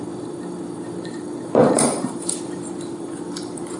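A drinking glass set down on a table with two knocks close together, then a few light clicks of a fork on a plate, over a faint steady hum.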